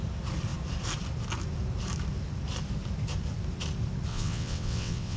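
Large green leaf rustling and crinkling as hands handle and fold it around food, a string of short crisp rustles about every half second over a steady low rumble.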